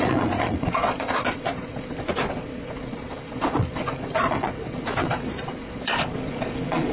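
Light, irregular clicks and taps of a serving utensil against a baking dish and plate as lasagne is cut and served, with one sharper knock about five and a half seconds in.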